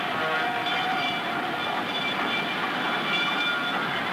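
A train running: the steady noise of rolling rail cars, with several sustained high tones held over it.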